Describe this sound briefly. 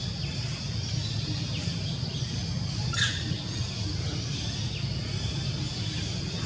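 Outdoor forest ambience: a steady low hum and a steady high hiss, with a few short falling bird chirps.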